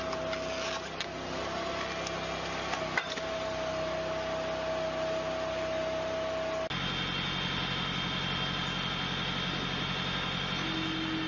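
Engine of a towable hydraulic log splitter running steadily, with a sharp click about three seconds in. About six and a half seconds in, the sound switches abruptly to a different steady engine note: a tractor driving a wood splitter.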